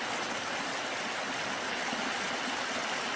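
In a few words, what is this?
stream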